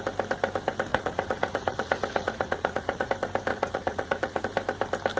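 Model Ringbom engine, a Stirling-type hot-air engine, running steadily with a rapid, even mechanical ticking of about eight clicks a second.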